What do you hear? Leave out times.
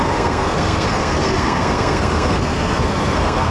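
E5-series Hayabusa Shinkansen pulling out of the platform and gathering speed past the camera: a loud, steady rolling rumble of the train's wheels and running gear, with a faint whine coming and going.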